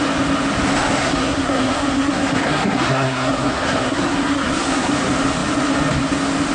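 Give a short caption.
Steady machine hum of tyre-shop equipment.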